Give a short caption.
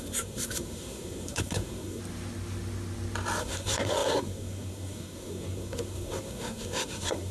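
Kitchen knife cutting the hulls off fresh strawberries and slicing them on a board: a few short slicing scrapes and light clicks of the blade.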